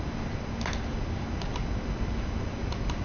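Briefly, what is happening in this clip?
A few scattered clicks from a computer keyboard and mouse, some in quick pairs, over a faint steady background hiss.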